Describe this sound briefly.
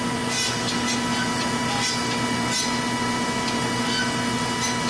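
Marvel 15A9 automatic horizontal band saw running: a steady machine hum of several held tones.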